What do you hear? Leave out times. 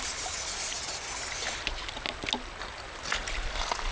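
Small waves lapping against shoreline rocks.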